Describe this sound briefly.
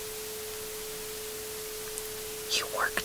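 A steady pure tone near 432 Hz held under a constant wash of noise, with a whispered voice coming in three spells of phrases.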